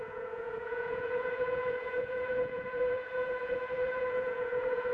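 Steam locomotive whistle, a hooter, blowing one long steady blast on a single unwavering pitch.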